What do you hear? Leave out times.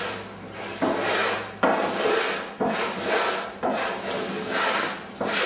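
Small block plane shaving the edge of a wooden Greenland kayak paddle blank.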